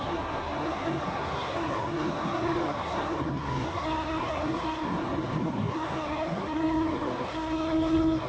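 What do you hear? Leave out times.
Mobile crane engine running with a steady drone while the hook and spreader beam are hoisted.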